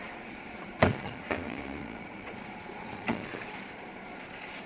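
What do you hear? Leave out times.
Häfele kitchen cabinet drawers and a pull-out basket being slid on their metal runners, with about five sharp knocks and clicks as they stop or close.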